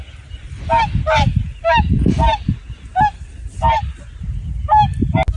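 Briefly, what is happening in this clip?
Wild geese calling.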